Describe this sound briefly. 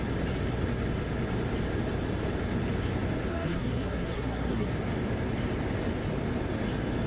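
Steady engine drone and road noise inside a moving vehicle's cab.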